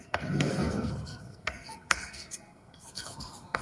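Chalk writing on a chalkboard: faint scratching strokes, with a few sharp taps as the chalk meets the board.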